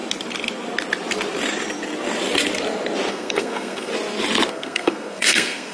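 Utility knife slitting packing tape and plastic wrap on a cardboard carton, with scattered crackles and clicks of the film and cardboard. Near the end there is one louder, short rip as the taped flaps are pulled open.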